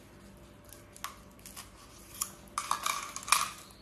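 Metal clinks and knocks of stainless steel cone moulds against each other and a wire cooling rack as baked pastry horns are twisted off the moulds and set down. A couple of single light taps, then a quick cluster of clinks, the loudest about three and a half seconds in.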